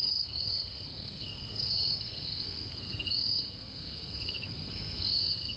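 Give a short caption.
Night insects chirping.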